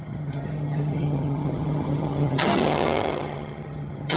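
Two pistol shots from a Springfield Armory XD-M Elite, about 1.7 seconds apart, the second near the end. Each crack rings on in a long echo off the indoor range's walls, over a steady low hum.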